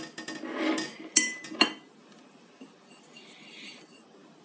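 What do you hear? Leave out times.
A thin metal tool clinking and scraping against a ceramic plate of paint.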